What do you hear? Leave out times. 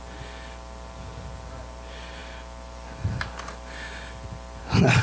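Breaths and sighs into a handheld microphone.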